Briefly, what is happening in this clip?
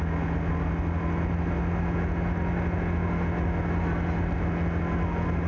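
Yamaha MX King 150 motorcycle's single-cylinder engine running steadily while riding along, mixed with road and wind noise.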